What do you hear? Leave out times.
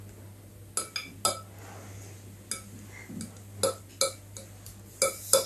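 A metal fork tapping and scraping against the bowl as mayonnaise sauce is spread over a layer of salad: faint, irregular light clicks, over a low steady hum.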